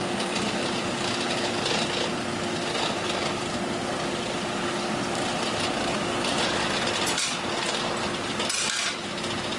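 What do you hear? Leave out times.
Blacksmith's forge fire with its blower running steadily, a constant rushing hum while a ring heats toward an orange heat for forge welding.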